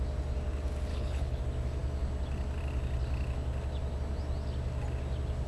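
Steady low rumble of background noise with a faint hum.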